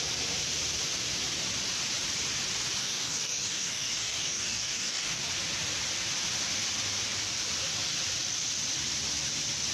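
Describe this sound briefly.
Heavy rain and tyres hissing through water on a wet road as traffic passes, a steady loud wash of spray noise.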